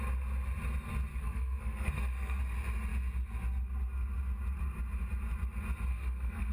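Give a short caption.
Dirt-track hobby race truck's engine running on track, heard from inside the cab as a loud, steady low rumble.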